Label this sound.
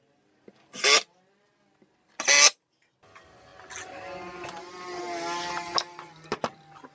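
cordless drill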